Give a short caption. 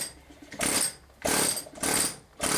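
Electric demolition hammer chiselling stone and mortar out of an old rubble-stone wall around a window opening.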